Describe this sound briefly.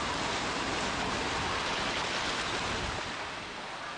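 Ocean surf washing on a sandy beach, with wind buffeting the microphone.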